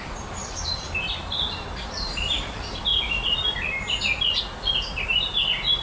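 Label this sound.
songbird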